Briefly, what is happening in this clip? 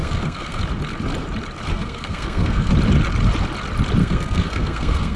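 Wind buffeting the microphone in irregular gusts, over a steady wash of small lake waves against a concrete shore.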